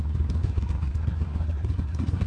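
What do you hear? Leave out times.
ProDrive surface-drive mud motor running a boat at speed, with the prop throwing a wake.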